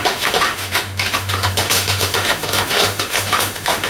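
A tarot deck being shuffled by hand: a quick, irregular run of card clicks and flicks.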